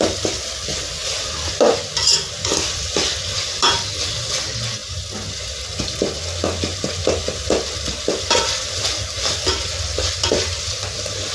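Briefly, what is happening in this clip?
Food sizzling in hot oil in a metal cooking pot while a metal spoon stirs it, scraping and knocking against the sides of the pot in sharp clicks, a few of them much louder.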